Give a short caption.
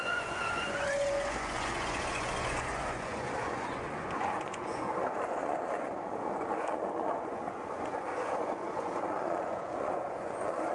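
Steady road traffic noise from buses, cars and motorbikes in heavy city traffic, heard from among the moving vehicles.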